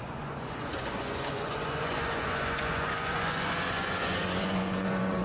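Snowmobile engine running steadily as it approaches, its drone growing louder through the second half, mixed with the engine of a pickup truck driving past.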